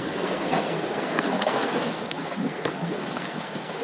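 Small sea waves washing and splashing against shoreline rocks: a steady watery hiss with a few faint clicks, cutting off suddenly near the end.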